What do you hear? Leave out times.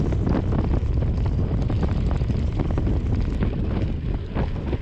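Wind buffeting the microphone of an onboard camera on a gravel bike riding a rough dirt road, over the rumble of the tyres on the dirt and many small rattling clicks from the bumps.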